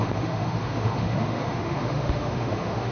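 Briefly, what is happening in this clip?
Aquarium water bubbling and trickling steadily as air and filter outflow break the tank's surface, over a low steady hum.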